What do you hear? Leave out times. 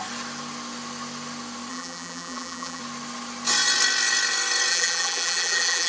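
Benchtop table saw: scattered knocks and clicks.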